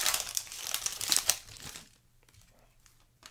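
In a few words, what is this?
card pack wrapper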